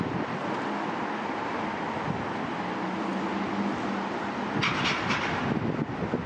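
Wind on the microphone over a steady low rumble of distant airport and road traffic. A quick run of sharp clanks comes about four and a half seconds in.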